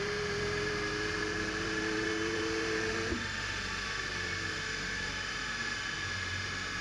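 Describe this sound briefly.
Car engine and quad-tip exhaust under full load on a chassis dyno.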